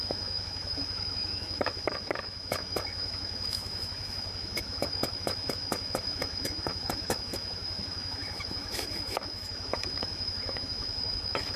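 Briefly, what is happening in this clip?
Large cleaver-style knife peeling and chopping sugarcane on a wooden chopping board: irregular sharp knocks and cuts, over a steady high-pitched whine.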